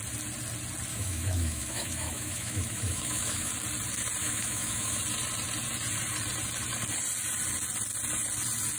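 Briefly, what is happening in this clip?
Diced potatoes frying in a skillet.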